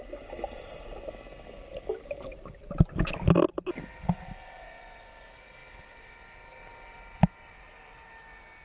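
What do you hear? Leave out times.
Underwater audio through a diving camera's waterproof housing: a steady, muffled hum made of several tones.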